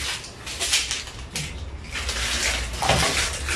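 Crinkly rustling of the plastic packaging on a tub of shisha tobacco as it is peeled and handled open, in several short bursts.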